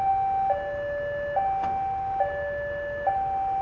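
Railway level crossing warning alarm sounding an alternating high-low two-tone, each tone held just under a second, which warns that a train is approaching. A single sharp click about two seconds in.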